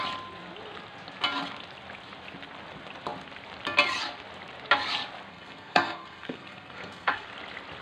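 Ground spice paste with lemongrass and leaves sizzling in oil in a wok, while a metal spatula stirs it, scraping and clanking against the pan about once a second, seven times. Each spatula strike rings briefly and is louder than the steady sizzle.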